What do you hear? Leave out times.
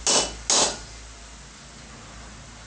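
Hammer blows on metal. They come first in pairs and short runs.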